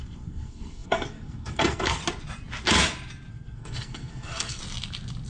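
Metal clanks and knocks as a Predator 212 engine is lowered and settled by hand onto a metal motor mount plate over its upright bolts. Several light knocks, then one sharp ringing clank about two and a half seconds in, the loudest.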